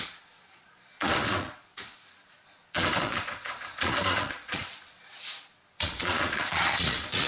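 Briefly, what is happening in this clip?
A mini basketball thumping against an over-the-door hoop's backboard and rim, rattling the door it hangs on, and bouncing on the floor.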